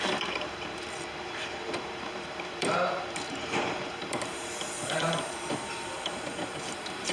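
Sparse sharp clicks and light knocks of hand tools being handled on metal, the loudest about two and a half seconds in. A steady hum cuts off just after the start.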